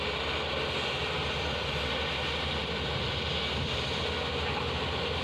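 Steady drone of heavy diesel engines: Tata Hitachi hydraulic excavators working while loading coal into a Volvo 460 mining tipper, which is running while it stands.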